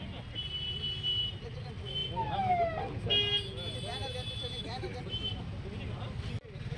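Street traffic with vehicle horns honking several times, short and long blasts in the first part, over a steady engine rumble and the chatter of a crowd.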